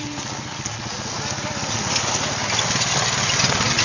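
Honda Rancher ATV's single-cylinder engine running as the quad pulls away over gravel, slowly growing louder.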